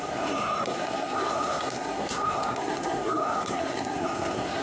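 Reversing alarm beeping steadily, one half-second beep about every second, over a steady rushing background noise.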